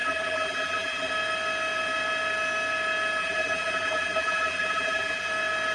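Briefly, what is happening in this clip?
Steady machine whine of a helicopter heard from on board: several held tones over an even hiss, unchanging throughout.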